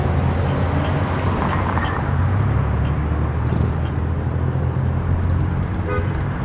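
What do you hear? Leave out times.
Vehicle engine and road traffic noise: a low, steady drone that shifts in pitch.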